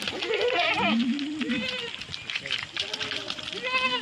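A herd of goats bleating, several wavering calls overlapping one after another, with scattered short clicks among them.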